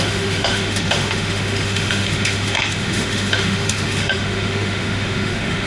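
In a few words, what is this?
spoon and dishes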